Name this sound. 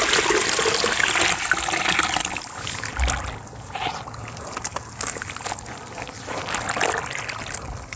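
wet cement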